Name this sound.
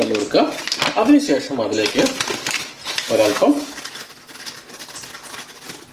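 voice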